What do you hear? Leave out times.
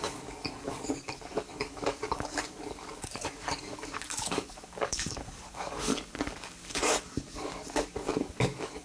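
Close-miked mukbang eating of hot dogs: bites into soft buns and sausages and fast chewing, with a dense run of sharp, irregular mouth clicks and crackles.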